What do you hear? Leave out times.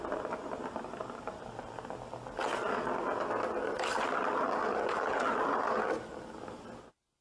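Plastic ball rolling round and round the plastic track of a circular cat scratcher toy as a cat bats it, a continuous rolling rattle with occasional sharp clicks.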